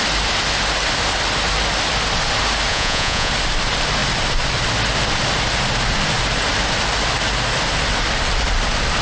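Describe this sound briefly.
Heavy, torrential rain beating steadily on a palm-thatch roof and streaming off its fronds.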